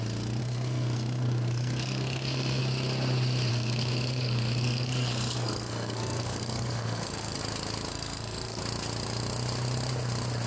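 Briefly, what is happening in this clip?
Small engine-driven shredder running steadily, its pitch and load rising and falling as dry leaves and coconut husk are fed into the hopper and ground into fertilizer mulch.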